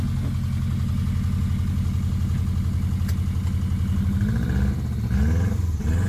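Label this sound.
car engine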